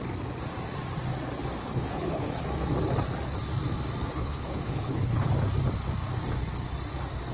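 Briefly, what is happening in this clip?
Motorcycle engine running steadily while riding along, under a constant rush of wind noise.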